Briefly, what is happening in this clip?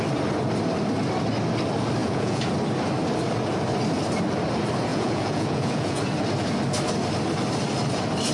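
Small mine train running through a narrow tunnel: a steady, loud rumble and rattle of the wheels on the track, with a few sharp clicks.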